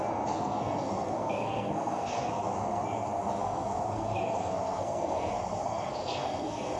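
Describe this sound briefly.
Running noise inside an SMRT C151A metro train car in a tunnel: a steady, loud rumble of wheels on rail and traction motors.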